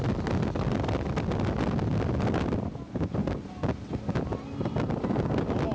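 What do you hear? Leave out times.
Wind buffeting the microphone aboard a Cobalt bowrider running at speed, over the rush of water along the hull and the drone of its 6.2-litre, 350 hp sterndrive engine.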